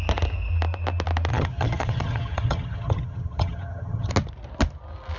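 Aerial fireworks bursting overhead: a rapid string of sharp cracks and crackling, with a few loud bangs near the end. A falling whistle fades out about half a second in, over a steady low rumble.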